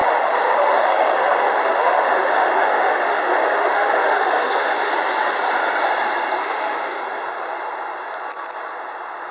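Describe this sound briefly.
SNCB 'varkensneus' electric multiple unit passing close by.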